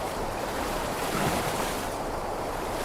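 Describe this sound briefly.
Small waves washing softly on a pebble shore: a faint, steady wash that gently swells and ebbs.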